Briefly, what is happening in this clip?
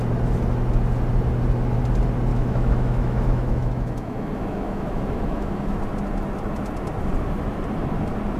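Toyota 4Runner driving on a highway, heard from inside the cabin: a steady drone of engine and tyre noise with a low hum.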